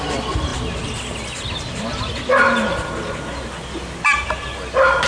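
Two short, sharp calls on an open field, about halfway and about three-quarters through, then a high, steady whistle tone starting just before the end.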